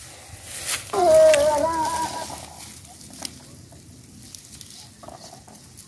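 A chicken calling once, a pitched call about a second long that dips slightly in pitch, about half a second in. A few faint clicks come before and after it.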